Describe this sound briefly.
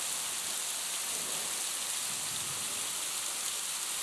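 Heavy summer storm rain pouring steadily onto a flooded paved square, with water splashing on the ground.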